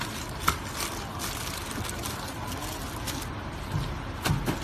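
Light clicks of buttons pressed on a handheld TPMS programming tool, once about a second in and a few times near the end, over a steady background hum.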